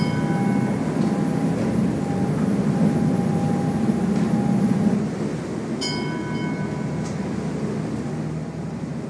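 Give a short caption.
Steady low drone of a motorboat's engine running underway, with the hull and water noise of choppy water.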